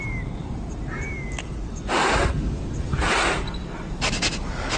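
Gorilla huffing: two breathy snorts about a second apart in the middle, then a few soft clicks, with two faint short chirps near the start.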